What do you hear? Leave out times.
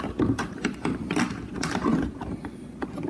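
Clear plastic blister packaging crinkling and clicking under a hand as it is pressed and pulled at, in irregular crackles.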